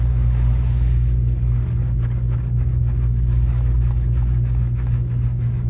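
Gloved hands scrubbing and squishing shampoo lather through wet, coily hair in quick repeated strokes, over a steady low hum.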